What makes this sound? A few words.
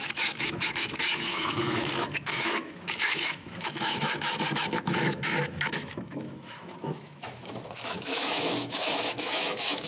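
sanding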